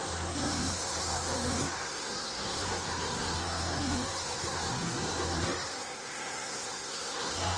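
Dual-action orbital sander with 320-grit paper running steadily over cured body filler and the surrounding paint, a continuous whirring hiss, taking out coarse 180-grit scratches before primer.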